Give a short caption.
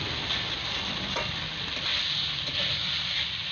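Potato pieces and spices sizzling in hot oil in a metal karahi, being fried down while stirred and scraped with a metal spatula.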